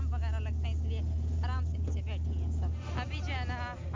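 Motor rickshaw's engine droning low and steady, heard from among the passengers in the back, with voices chattering over it. The drone drops a little about three seconds in.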